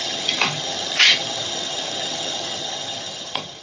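A few small clicks of buttons being pressed on the GigaPan EPIC 100's front panel: a pair just after half a second, a sharper one about a second in, and a faint one near the end.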